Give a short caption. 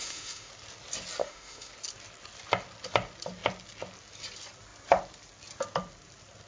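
Wooden spoon stirring risotto rice around a stainless steel pot.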